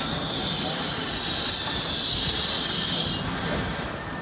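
Compressed air hissing from an NJ Transit bilevel commuter train for about three seconds as it comes to a stop, then cutting off, over a faint low rumble from the train.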